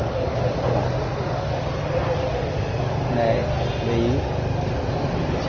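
Scooter engine idling with a steady low rumble, with voices talking over it partway through.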